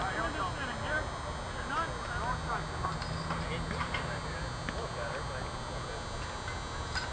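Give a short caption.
Scattered distant voices of players calling across an open ball field over a steady background hiss, broken by a few sharp single knocks.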